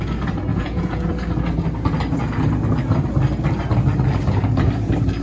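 Kitchen towels on plastic hangers clicking and rattling against metal display hooks as they are flipped through and one is pulled off, over a low steady hum.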